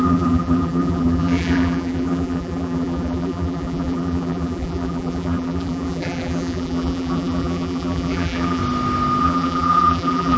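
A steady droning hum with several held tones over a low rumble, and a few faint, brief soft hisses.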